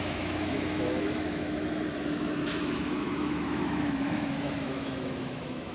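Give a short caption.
A bus drives past: its engine and road noise swell.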